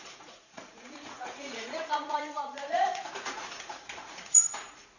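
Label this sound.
voice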